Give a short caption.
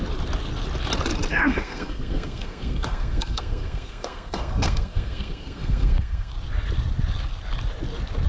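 Mountain bike rolling over a dirt singletrack, with wind buffeting the GoPro's microphone and sharp clicks and rattles from the bike over bumps.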